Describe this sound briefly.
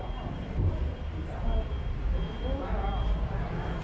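Busy market background.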